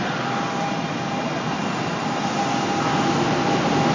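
Hanshin 1000 series electric train pulling out, a steady rumble of motors and wheels that slowly grows louder, with a thin steady high tone running through it.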